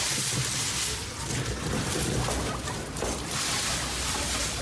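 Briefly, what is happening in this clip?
Hairless guinea pigs moving through dry straw and heaps of fresh-cut elephant grass, a continuous rustling with several short sharp crackles.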